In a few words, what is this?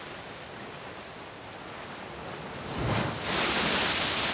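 whoosh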